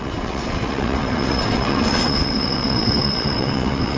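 Container wagons of a long freight train rolling past close by: a dense rumble and clatter of wheels on rail that slowly grows louder. About one and a half seconds in, a thin, steady, high-pitched wheel squeal joins it.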